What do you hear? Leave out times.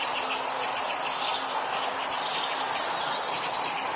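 Summer insect chorus: crickets trilling steadily in a dense high-pitched chorus. Scattered bird calls come through all along.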